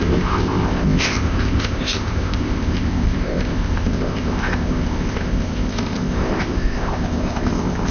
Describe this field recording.
soundwalk during the 25th anniversary of the fall of the berlin wall, the city, the country & me: november 9, 2014